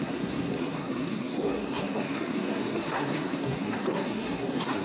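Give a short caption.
Kittens scrambling and wrestling on a carpeted cat tower: a few scattered light knocks and bumps over a steady background hiss.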